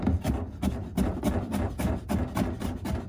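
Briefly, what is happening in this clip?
Kitchen knife chopping and mincing herbs on a plastic cutting board: quick, irregular taps of the blade hitting the board.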